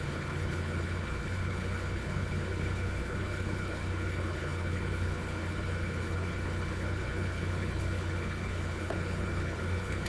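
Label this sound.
hum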